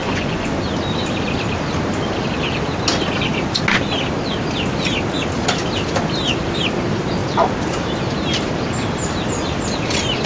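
Birds chirping over and over in short, high calls that drop in pitch, with one sharp click about three and a half seconds in.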